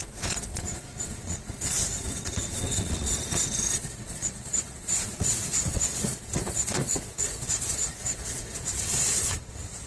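A few faint clicks and taps over low background hiss, the sharpest single click about six and a half seconds in.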